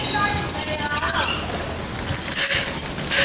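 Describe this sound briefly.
Wild birds chirping and calling in short, varied phrases, with a few sharp clicks.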